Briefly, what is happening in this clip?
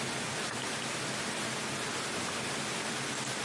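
Steady, even hiss like rain, with scattered light taps through it.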